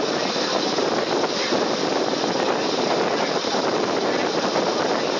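Steady, loud noise of a motor ferry under way on open water, its engine and the rush of water along the hull blending into one even sound.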